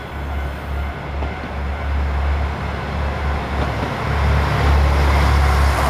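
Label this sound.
diesel railcar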